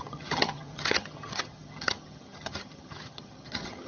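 Close-up crunchy chewing, as of gritty, hard food being bitten and ground in the mouth: sharp crunches about twice a second that grow fainter after about two seconds.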